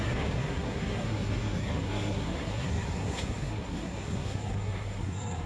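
Street traffic noise: a steady low rumble of motor vehicles with no distinct single event.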